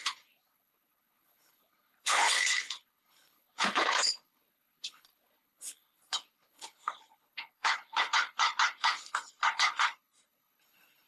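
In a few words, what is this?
stand mixer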